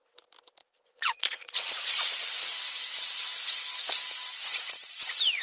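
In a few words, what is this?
router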